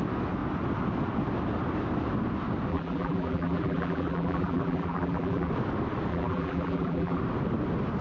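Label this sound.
car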